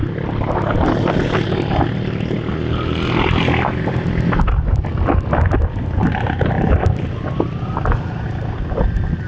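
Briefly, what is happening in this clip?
A siren wailing in slow rising and falling sweeps, a few times over, above the steady low drone of motorcycle engines running on a group ride, with wind buffeting the microphone.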